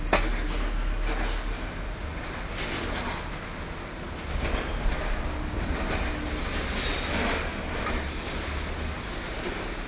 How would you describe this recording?
outside of the Elementary School, Removal of school buildings, Sony PCM D50 + Soundman OKM II